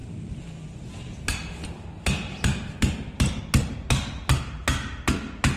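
Hammer blows on a metal rod used as a drift, driving the large pivot pin into an electric scooter's folding mechanism. A single blow about one and a half seconds in, then a steady run of about a dozen sharp metallic strikes, roughly three a second.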